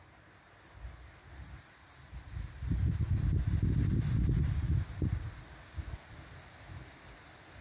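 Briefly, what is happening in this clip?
A cricket chirping steadily, a high note pulsing at an even rapid rate without a break. Low rumbles swell under it a few times.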